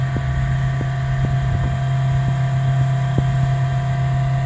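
Steady machine hum, like fans or motors running, with a few faint light clicks.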